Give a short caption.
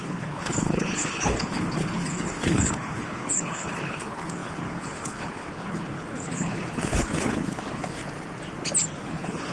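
Black-capped chickadees giving many short, high chirps, with a few sharp fluttering thumps as the small birds land on and take off from a hand holding seed.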